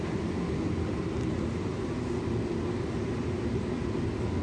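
Air-conditioned suburban electric local train running, a steady low rumble of wheels and running gear heard from inside the coach.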